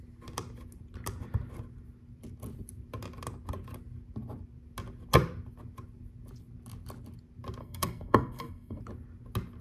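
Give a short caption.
Small round LEGO pieces being pressed onto a LEGO baseplate by hand and picked from a loose pile: irregular plastic clicks and light scraping.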